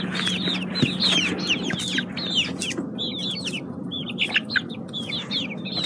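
A group of young chicks peeping: many short, high, falling peeps overlapping one another continuously.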